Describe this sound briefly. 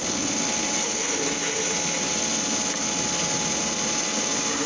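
Bandsaw running steadily while a small piece of yew is fed by hand into the blade to cut a curved shape, with the tone of the cut coming and going as the wood meets the blade.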